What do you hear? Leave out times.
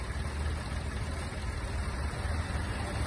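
Diesel tractor engines running as tractors pull out and drive past one after another: an older red tractor, a large John Deere and Massey Fergusons.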